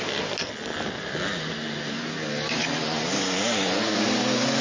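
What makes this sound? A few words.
ATV engine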